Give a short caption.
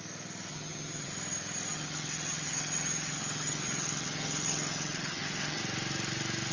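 Old Briggs & Stratton four-stroke riding-mower engine, converted to run on propane.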